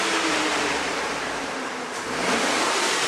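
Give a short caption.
LM7 5.3-litre V8 of a 2004 GMC Yukon revved while the truck stands still, heard from inside the cab.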